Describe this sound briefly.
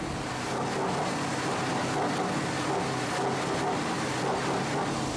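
Scania V8 truck with an open exhaust pipe accelerating past.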